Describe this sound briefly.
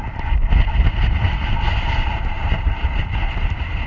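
Wind rumbling on the microphone over a steady distant engine hum.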